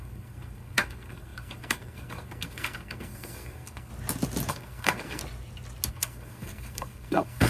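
A few faint, scattered clicks and taps from hands working a desktop PC's case and keyboard during a boot attempt, over a low steady hum.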